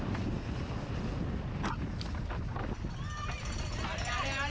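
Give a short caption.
Wind rushing over a chest-mounted camera's microphone and mountain-bike tyres rattling over rocky dirt on a fast descent.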